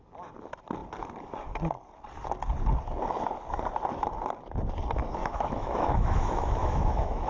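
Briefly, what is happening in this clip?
Hockey skate blades carving and scraping across outdoor rink ice as the skater carrying the camera skates, a continuous rushing scrape with a low rumble under it.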